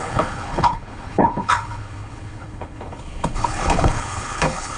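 A metal utensil knocking and scraping against the stainless steel inner pot of an Elite pressure cooker while pork pieces are turned as they brown. There are about eight sharp clinks, and a couple of them ring briefly.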